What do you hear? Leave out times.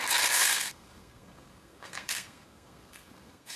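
Stock vegetables and herbs being dropped by hand into a non-stick pan: a few light knocks and a short rustling burst.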